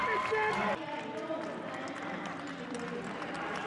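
Loud, excited voices in a large arena, cut off abruptly about a second in, followed by quieter, indistinct voices and room ambience.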